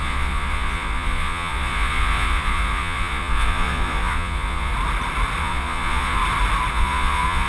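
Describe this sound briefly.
Steady wind noise over the microphone of a paraglider in flight, a continuous hiss with a low rumble.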